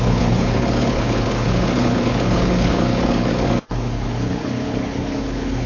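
Passenger boat's engine running steadily at cruising speed, with water rushing along the hull. The sound cuts out for a split second about four seconds in, then carries on slightly quieter.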